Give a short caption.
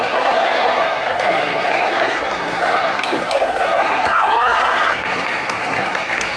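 Table tennis rallies: the ball clicks sharply off bats and table over the steady voices of a hall crowd.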